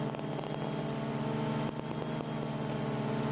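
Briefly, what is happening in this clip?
DJI Phantom 2 quadcopter's electric motors and propellers running as a steady buzzing hum, heard from the camera on the drone.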